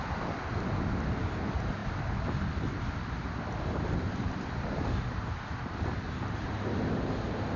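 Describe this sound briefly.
Steady outdoor road-traffic noise: a continuous roar with a heavy, uneven low rumble and no distinct events.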